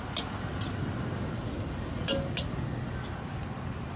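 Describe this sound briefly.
Stir-frying in a wok.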